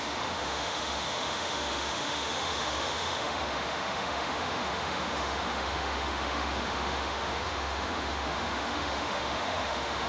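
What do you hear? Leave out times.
KiHa 185 diesel railcar pulling slowly into a station platform, its diesel engine running with a steady low throb.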